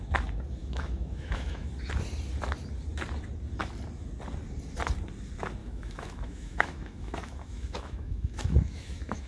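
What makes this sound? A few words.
footsteps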